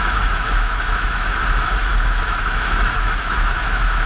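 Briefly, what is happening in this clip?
Motorcycle cruising at steady highway speed: an even engine drone mixed with the rush of wind past the bike-mounted camera, holding level without change.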